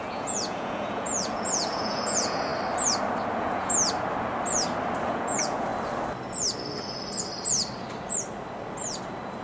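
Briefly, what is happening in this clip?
Wild turkey poults peeping.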